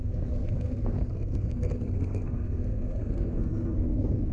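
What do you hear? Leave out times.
Wind rushing over a bike-mounted action camera's microphone and mountain bike tyres rolling fast down a leaf-covered dirt trail: a loud, steady rumble with a steady hum under it and occasional knocks from bumps.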